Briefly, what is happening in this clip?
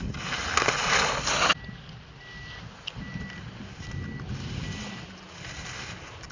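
Slalom skis scraping and hissing on firm snow as racers carve turns past the gates.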